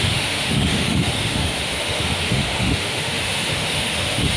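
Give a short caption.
Heavy wind-driven rain hissing steadily, with strong wind gusts buffeting the microphone in uneven low rumbles.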